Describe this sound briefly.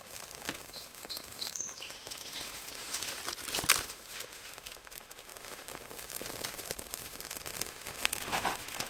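Dry firewood being worked with a blade to start a campfire.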